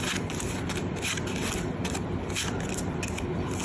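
Silver Pokémon trading cards being handled, slid against each other and laid down: light, irregular clicks and scrapes.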